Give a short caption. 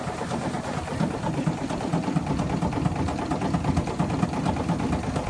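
A boat's engine running steadily.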